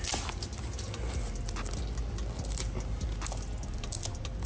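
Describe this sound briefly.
Gloved hands pressing and tucking a leather cover's edge onto the plastic back of a hot-glued car door armrest: faint scattered clicks and crinkles.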